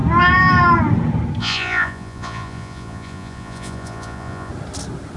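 Bengal cat meowing twice, asking to be let outside: a long meow about half a second in, then a shorter one that falls in pitch just after.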